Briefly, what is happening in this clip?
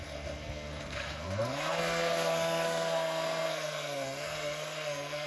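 Two-stroke gas cut-off saw cutting through a steel post.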